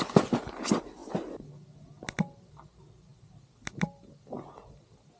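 Snowboard sliding over ridged, slushy snow: a rough scraping rumble with rapid chattering knocks, which stops about one and a half seconds in. After that there are only a few isolated sharp clicks.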